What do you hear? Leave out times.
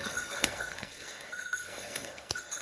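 A bird dog's collar bell ringing, jingling irregularly as the dog hunts through thick cover. Crackling brush and footsteps through undergrowth run under it.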